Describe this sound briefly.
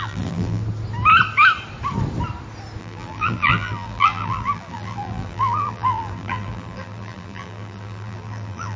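Belgian Malinois puppy yelping and whining while being handled, in bursts of short high-pitched cries that come in three spells, over a steady low hum.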